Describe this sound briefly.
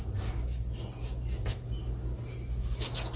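An old towel rubbing over a painted metal-and-clay pendant lying on paper in quick, irregular strokes, wiping off wet black paint.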